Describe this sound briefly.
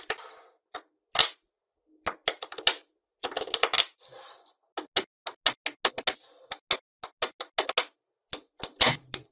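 Small magnetic balls clicking and snapping together as rows and grids of them are pressed into place: quick clusters of sharp clicks with short pauses, and a few softer rattling patches in between.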